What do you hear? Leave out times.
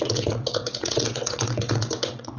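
Fast typing on a compact mechanical keyboard.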